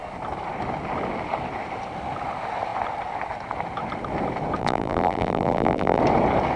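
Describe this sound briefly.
Mountain bike riding down a rocky dirt trail: steady wind rush over the helmet-mounted microphone and tyre rumble.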